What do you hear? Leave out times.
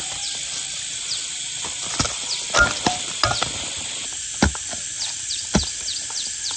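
Insects chirping steadily in fast, even pulses.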